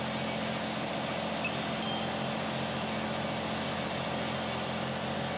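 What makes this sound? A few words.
machinery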